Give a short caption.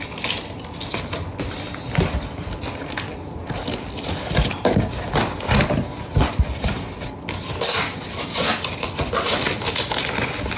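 Sticky tape being pulled off the roll, torn and pressed onto cardboard, with scattered taps and rustles of handling.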